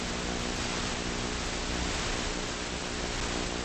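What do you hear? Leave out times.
The UMX Turbo Timber's small brushless electric motor and propeller heard from on board in flight: a buzzing drone of several steady tones that shift as the throttle changes, over a heavy rush of air noise.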